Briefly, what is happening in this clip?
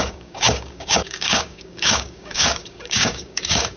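Rectangular vegetable cleaver chopping green onion and onion on a wooden cutting board.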